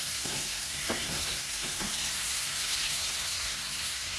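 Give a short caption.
Shallots, garlic and red chilies sautéing in oil in a nonstick pan, making a steady hissing sizzle.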